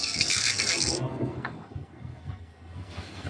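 Big-game trolling reel's clicker buzzing as line is pulled off by a striking small striped marlin, stopping abruptly after about a second; the outboard engines run steadily underneath.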